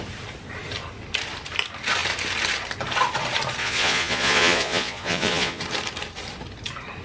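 Paper burger wrapper being handled and unwrapped, crinkling and rustling close to the microphone, busiest from about one and a half to four and a half seconds in and dying away near the end.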